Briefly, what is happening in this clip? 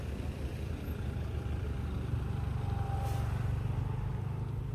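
Mahindra Bolero Maxx Pik-Up HD's diesel engine running as the pickup drives slowly.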